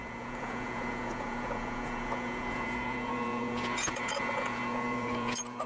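Steady machine hum from the milling machine, with light metal clicks and knocks as the aluminium plate and clamp hardware are handled: one sharp click at the start, a cluster about four seconds in and another near the end.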